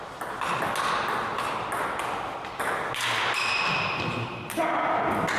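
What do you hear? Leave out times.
Table tennis play: the ball clicking off bats and the table in rallies, with two long stretches of loud crowd shouting and cheering between points.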